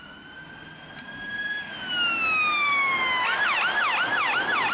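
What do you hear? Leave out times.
UK police car sirens sounding over road traffic.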